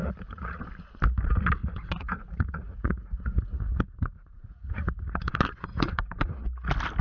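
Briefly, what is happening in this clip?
Choppy sea water sloshing and slapping against a boat's hull at the waterline, with irregular sharp splashes and knocks throughout. Muffled underwater gurgling comes in when the waves wash over the camera.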